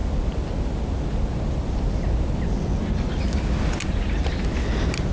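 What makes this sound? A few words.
bird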